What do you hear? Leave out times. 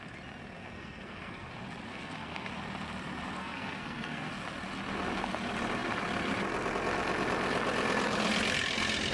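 A Volkswagen Transporter T4 van's engine running as the van drives slowly closer, growing steadily louder.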